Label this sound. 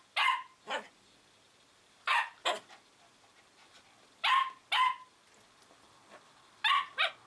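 dog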